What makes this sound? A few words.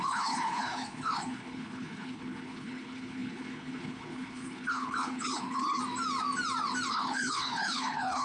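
puppy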